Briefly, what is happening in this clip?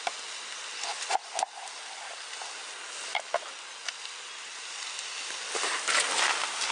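Knife cutting lemons on a wooden cutting board: a handful of sharp taps and clicks of the blade on the board.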